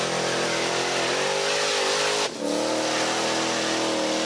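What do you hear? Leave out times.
Engines of modified mud-racing trucks revving hard as they launch down a mud track, one run after another.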